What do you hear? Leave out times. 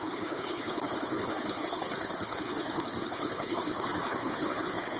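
Carburetted V8 engine on an engine run stand, idling steadily.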